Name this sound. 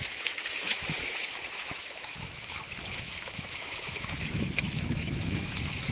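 water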